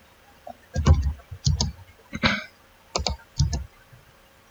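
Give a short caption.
Computer mouse clicks and keyboard keystrokes, about a dozen short irregular clicks, some with a dull low knock, as AutoCAD commands are entered and objects picked.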